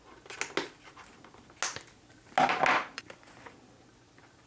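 Scissors cutting a notch into the stiff edge of a motorcycle helmet's padding: a few short snips in the first two seconds, then a louder, longer crunching cut about three seconds in.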